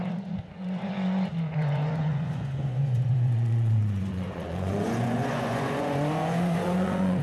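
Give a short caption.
Rally car engines revving hard on a gravel stage, the pitch climbing and dropping again and again with gear changes and lifts off the throttle, with tyre noise on the loose gravel.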